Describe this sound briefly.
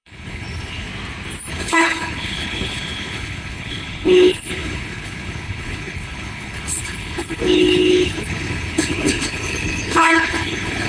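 Steady roadside traffic noise with vehicle horns honking several short times.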